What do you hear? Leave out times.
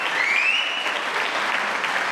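Audience applauding, dense steady clapping.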